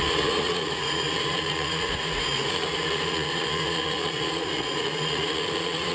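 Quadcopter's electric motors and propellers whining steadily in flight, the pitch wavering slightly.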